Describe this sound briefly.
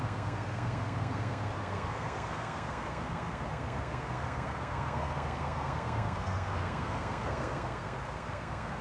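Steady city background noise.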